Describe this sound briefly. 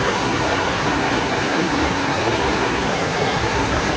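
Coleman Hanna Water Wizard touchless in-bay car wash running its cycle: a loud, even rushing noise that holds steady without a break.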